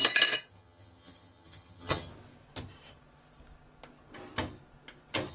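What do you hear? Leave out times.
Kitchen clatter.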